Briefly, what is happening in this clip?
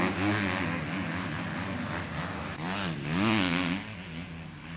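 Several 250cc motocross bike engines racing past, revving hard and easing off again and again so the pitch keeps rising and falling.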